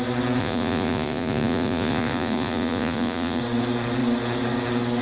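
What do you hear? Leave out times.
A micro hexacopter's six small brushless outrunner motors (Turnigy 1811, 2900kv) and propellers whining in flight, heard close up from a camera on the frame. The pitch wavers up and down with throttle changes, with a few brief rushes of noise.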